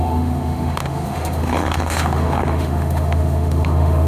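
A steady low machine hum, like a running motor, with a sharp knock about a second in, a short scuffing noise around two seconds in and another knock soon after.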